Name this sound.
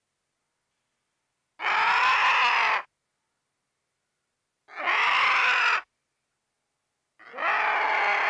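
birds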